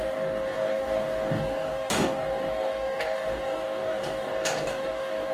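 Steady electrical hum of laboratory equipment, with a few light clicks of plastic Petri dishes being set down on an incubator's wire shelves, the sharpest about two seconds in.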